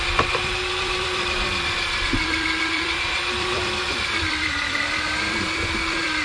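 Boat motor running steadily with a whine that wavers slightly in pitch, and a few light knocks.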